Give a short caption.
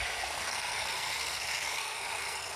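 GeoTech Olive Picker 400 EVO battery-powered electric olive harvester running, its toothed combs beating rapidly in the olive branches with a steady mechanical rattle.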